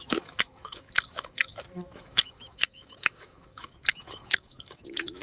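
A man chewing chili peppers close to the microphone, giving irregular crisp chewing clicks. Small birds chirp in repeated short high notes through the middle.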